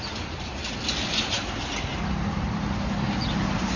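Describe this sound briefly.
Street traffic noise, with two vehicle horn honks.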